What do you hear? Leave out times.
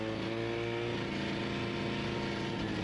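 Snowmobile engine running under way.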